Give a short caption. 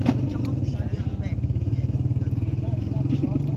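A small engine running steadily with a fast, even pulse.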